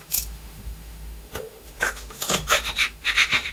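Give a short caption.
A kitchen knife cutting a raw sardine into a butterfly fillet on a wooden cutting board: scraping cuts through the fish, with a few sharp ticks of the blade on the board.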